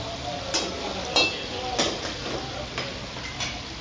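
Chicken pieces and whole tomatoes sizzling in hot oil in a steel karahi, with a metal ladle stirring and knocking against the pan in about five sharp, ringing clinks.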